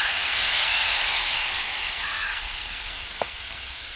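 A glass of water poured into a kadhai of hot oil and fried elephant apple pieces, hissing and sizzling loudly, the hiss dying down over a couple of seconds. A crow caws twice in the background, and there is a single light tap near the end.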